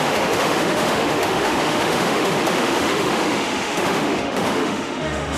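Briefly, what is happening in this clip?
Fireworks display.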